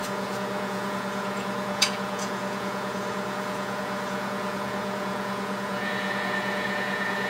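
Steady electrical hum with a faint click about one and a half seconds in; a thin high steady tone joins it about five and a half seconds in.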